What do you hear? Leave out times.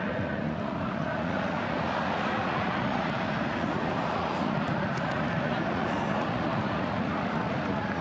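Steady crowd noise from the stands of a football stadium during open play.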